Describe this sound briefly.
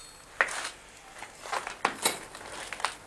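Scattered light knocks and clinks as metal tools and small objects are handled at a workbench.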